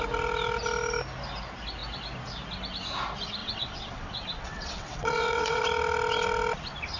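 Telephone ringback tone heard through a phone's speaker: two rings of about two seconds, four seconds apart, as a call goes through. Birds chirp in the gap between the rings.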